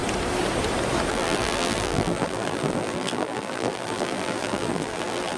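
Wind buffeting the microphone over the rush of churning sea water between two ships running side by side. The low buffeting eases about halfway through.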